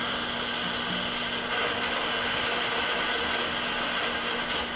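Philco 38-116 radio on its shortwave band giving out static: a steady hiss with a low hum underneath, with crackling that grows louder about two seconds in as the dial is tuned.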